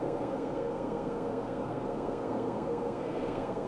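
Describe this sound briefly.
Steady low background hum and noise with no distinct events.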